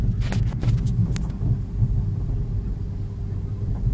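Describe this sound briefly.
Tejas Express passenger coach rolling slowly along the track, heard from inside the coach: a steady low rumble of the running gear with a constant hum.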